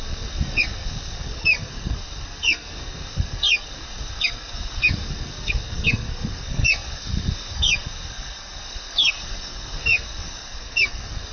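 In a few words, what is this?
osprey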